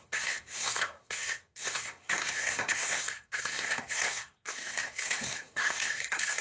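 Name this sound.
trowel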